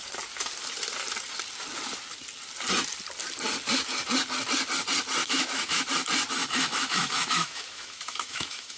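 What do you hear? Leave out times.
Hand saw cutting into a tree branch, quick back-and-forth strokes in two long spells with a quieter pause between them.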